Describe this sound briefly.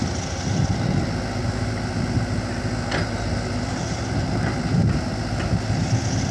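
Cat 313 excavator's diesel engine running steadily as it loads a bucket of sand into a dump truck.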